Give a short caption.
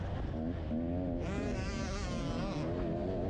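Dirt bike engine running hard.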